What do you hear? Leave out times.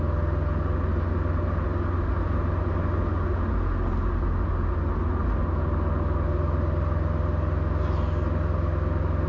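Stock exhaust of a 2021 Subaru WRX STI, its turbocharged 2.5-litre boxer four rumbling steadily while the car is driven, with road noise underneath. The engine note climbs.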